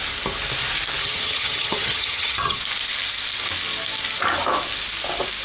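Spices frying in hot ghee in a pan: cumin, chopped ginger and whole fenugreek seeds sizzling with a steady hiss. A spoon stirs them, clicking against the pan a few times in the first few seconds.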